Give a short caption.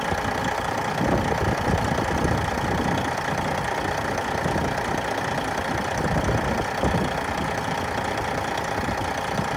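Detroit Diesel Series 60 12.7-litre inline-six turbo diesel idling steadily in the truck, with a steady whine over the engine noise.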